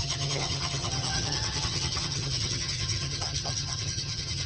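Colored pencil (a Crayola) shading on paper in quick, even back-and-forth strokes, faint and steady.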